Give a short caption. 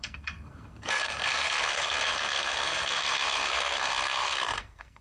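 A few light clicks.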